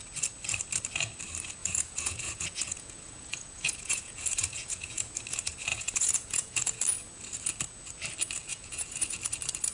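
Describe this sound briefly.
Copper desoldering braid pressed and drawn across a circuit board's surface-mount pads under a soldering iron tip: an irregular run of small crackles, clicks and scratches as leftover solder is wicked off.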